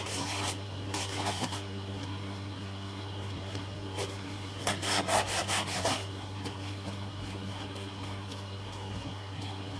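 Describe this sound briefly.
Dry paper towel scrubbing and dabbing over a painted model concrete surface to soak up a wash. It comes as short, scratchy rubbing strokes in several bursts.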